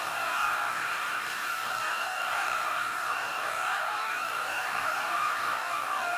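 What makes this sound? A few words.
hand mixer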